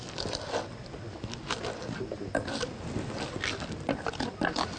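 Bottom of a glass jar crushing roasted dried fish and chillies against a steel bowl: irregular clicks and light crunches.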